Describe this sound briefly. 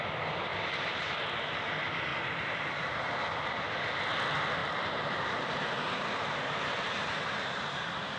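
Twin GE CF34 turbofan engines of a Comac ARJ21-700 jet rolling out after landing on a wet runway.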